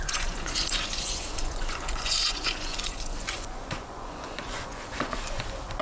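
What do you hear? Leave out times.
Lemon halves squeezed by hand, the juice squirting and dripping onto pieces of raw sturgeon in a plastic bowl, with small wet squelches and drips.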